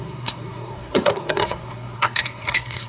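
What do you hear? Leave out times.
Metal clinks and rattles of a socket wrench and the loose 13 mm upper strut bolts being taken out. The clinks come in scattered clusters.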